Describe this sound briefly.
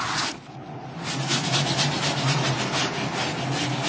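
Wet rug being scrubbed and rinsed: a motor hums steadily under rapid, even scrubbing and water noise.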